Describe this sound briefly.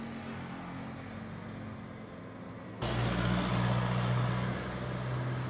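Engines of passing road traffic, motorbikes among them, running steadily.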